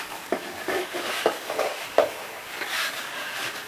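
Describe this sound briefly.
Hands folding and rubbing a piece of corrugated cardboard: irregular scrapes and rustles.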